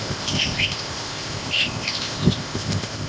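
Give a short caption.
A caged flock of budgerigars chirping and chattering in many short overlapping calls, over a steady low rumbling background noise.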